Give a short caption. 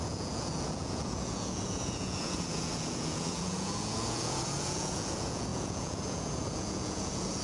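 Motorcycle engine running on the move, its pitch rising and falling repeatedly as the throttle opens and closes through a run of curves, over a steady rush of wind.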